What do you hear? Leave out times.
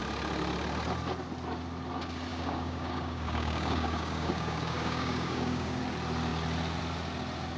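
Swaraj 744 FE tractor's three-cylinder diesel engine running steadily under load while its rotavator churns wet soil. The engine note eases and picks up again a few times.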